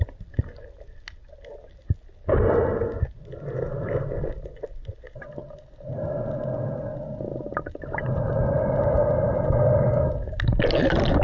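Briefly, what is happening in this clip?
Muffled underwater noise heard through a mask-mounted camera as a freediver handles a speared fish and his speargun: uneven bursts of gurgling rumble and knocks with a few sharp clicks.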